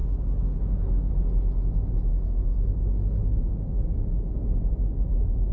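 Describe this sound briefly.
Car driving on an expressway: a steady low rumble of road and wind noise.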